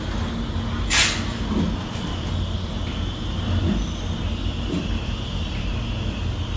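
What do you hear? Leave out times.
Inside a 2016 Richmond traction elevator car travelling upward at speed: a steady low rumble of the ride with a faint high hum.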